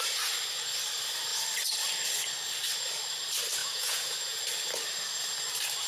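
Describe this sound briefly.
Forest ambience.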